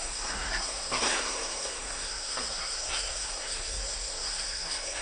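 Capuchin monkeys feeding in rainforest, with a few sharp cracks and snaps from their feeding, the loudest about a second in, and short falling calls, over a steady high-pitched drone of insects.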